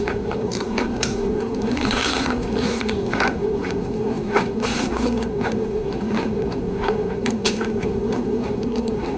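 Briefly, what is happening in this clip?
Close-up chewing of a crunchy Doritos taco, with scattered crisp crunches and small clicks over a steady low hum.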